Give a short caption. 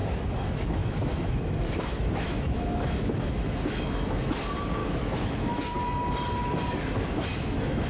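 Passenger car riding on the rails, heard from aboard: a steady rumble of the wheels with repeated clicking over the rail joints.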